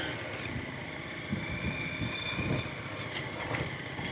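Motorbike engine running while riding over a rough dirt-and-gravel track, with irregular knocks and rattles from the bumps.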